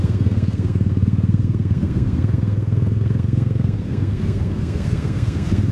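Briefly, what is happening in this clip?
Motorbike engine running steadily while riding through shallow floodwater, a loud, constant low hum with a rushing noise over it.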